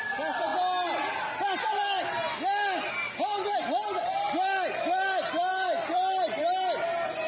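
A high-pitched voice shouting short calls over and over, about two a second, over crowd chatter: a spectator or coach yelling at a grappling match.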